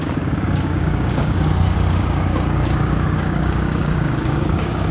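Boeing 737-200's Pratt & Whitney JT8D turbofan engines running on landing approach: a steady low rumble that grows a little louder about two seconds in.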